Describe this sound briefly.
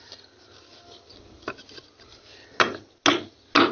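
Wood being rasped by hand.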